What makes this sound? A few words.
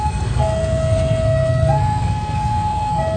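level crossing alarm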